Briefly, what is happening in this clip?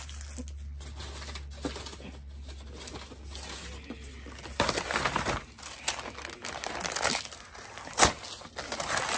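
Food packaging being crumpled and rustled close to the microphone, crinkling on and off with small clicks and one sharp tap late on.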